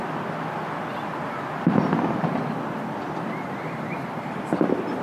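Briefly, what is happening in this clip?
Distant fireworks shells bursting.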